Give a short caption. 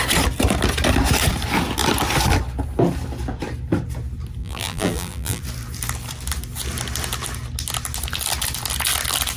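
Crinkling and tearing of Panini Prizm trading-card pack wrappers as a mega box is opened and its packs are torn open by hand, with irregular rustles and short crackles throughout.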